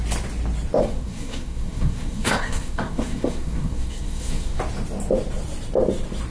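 Marker pen writing on a whiteboard: scattered short taps and scratchy strokes, about eight of them, as words are written out.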